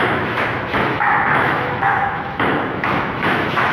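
Table tennis rally: a celluloid ball knocking back and forth off paddles and the table, about two hits a second, each hit trailing off in the bare room's echo.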